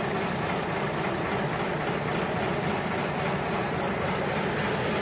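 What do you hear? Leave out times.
Fishing boat's engine running steadily, a continuous low drone mixed with a rush of wind and water.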